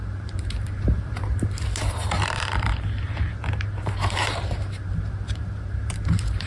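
Stiff card pages of a pop-up picture book being opened and turned by hand: quiet taps and clicks, with two short rustles of card about two and a half seconds in and again about four seconds in, over a faint low hum.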